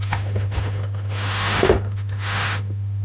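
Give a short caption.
Cardboard box and plastic vacuum cleaner tools being handled: irregular rustling, scraping and sharp clicks as the hose fitting is pushed into the hose port on the front of a Hoover Junior upright.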